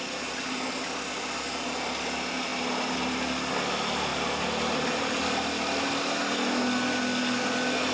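Solar boat under way on its 1.5 HP electric outboard: a steady rush of water and air with a low motor hum under it, slowly building as the boat gathers speed.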